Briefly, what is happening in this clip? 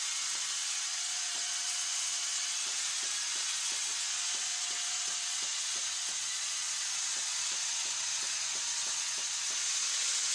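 Wood-Mizer WB2000 wide band sawmill cutting through a log.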